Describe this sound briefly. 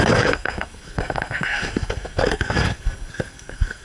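Footsteps crunching and scuffing through dry leaf litter on the forest floor, with scraping from a handheld camera being picked up and carried.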